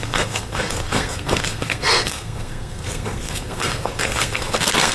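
Scissors snipping through a thin plastic packet, a run of small clicks and a brief swish, then the plastic wrapping crinkling as it is handled, louder near the end.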